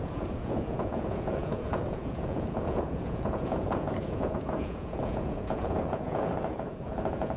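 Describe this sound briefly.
Shonan Monorail 5000-series suspended monorail car running at speed, heard from inside the cab: a steady rubber-tyred running noise from the car hanging under its box-girder track, with frequent short knocks and rattles.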